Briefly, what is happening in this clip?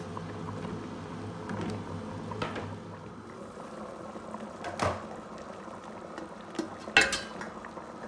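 Pot of cocoyam soup boiling steadily.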